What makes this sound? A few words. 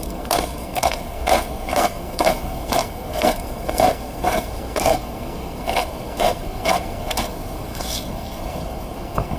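spice grinder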